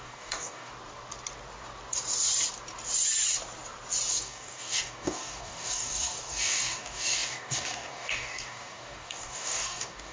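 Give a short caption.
Nylon paracord rubbing and sliding through the slots of a plastic side-release buckle as it is threaded and pulled tight by hand. The sound is a series of short, irregular swishing rubs.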